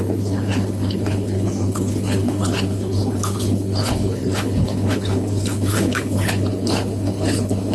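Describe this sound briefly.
A person chewing and crunching food close to the microphone, many small crisp crunches and clicks scattered irregularly, over a steady low hum.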